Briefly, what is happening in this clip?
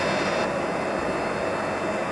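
Steady loud whooshing hum of an SKM electric multiple-unit train standing at an underground platform.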